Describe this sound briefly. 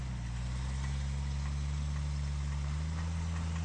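Side-by-side UTV engine running under load.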